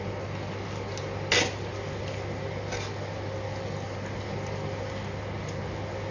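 A stainless ladle stirring water and vegetables in a stainless stock pot: faint swishing of liquid, with one sharp clink of metal about one and a half seconds in and a lighter one a second later, over a steady low hum.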